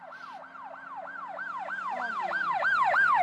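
A siren in a fast yelp, its pitch sweeping up and down about four times a second and growing louder toward the end.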